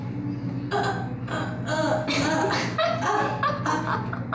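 A person's voice in short broken sounds, starting about a second in, over a faint steady low hum.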